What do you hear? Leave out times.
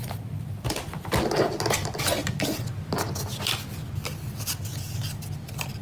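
Cardstock and paper being handled on a craft table: scattered taps, clicks and paper rustles as pieces are moved and set down.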